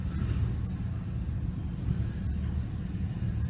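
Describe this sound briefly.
Steam locomotive working a passenger train, heard as a steady low rumble without distinct chuffs.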